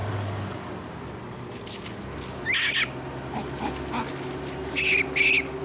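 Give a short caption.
A run of short shrill calls.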